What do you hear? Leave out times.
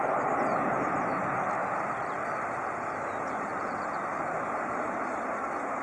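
Boeing 737's jet engines at takeoff thrust as the airliner climbs out, a steady roar that slowly fades.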